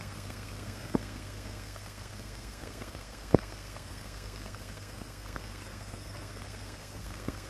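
Surface noise of an old film soundtrack with no programme sound: a steady hiss and low hum, broken by sharp pops about one and three and a half seconds in, the second the loudest, and a few smaller clicks near the end.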